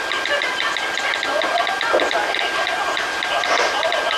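iPhone on-screen keyboard key clicks as text is typed: short, sharp ticks, several half a second in quick, uneven runs.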